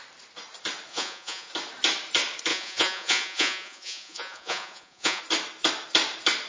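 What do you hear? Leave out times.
Cordless power driver working on the clutch of a Jotagas trials bike: first a long run of quick sharp clicks.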